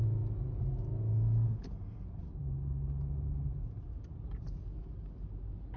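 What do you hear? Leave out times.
Mercedes-Benz 200TE (S124) wagon's four-cylinder petrol engine and road rumble heard from inside the cabin, the engine note rising and falling repeatedly as the car is driven on snow.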